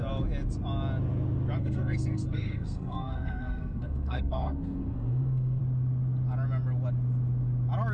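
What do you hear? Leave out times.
Cabin sound of a supercharged 2007 Mustang GT's 4.6-litre V8, with an off-road H-pipe exhaust, driving with a steady low drone.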